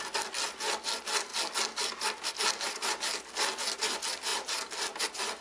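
A strip of emery cloth is pulled shoeshine-style around a copper refrigerant tube, cleaning it before brazing. It makes an even, rapid rasping rhythm of about six strokes a second.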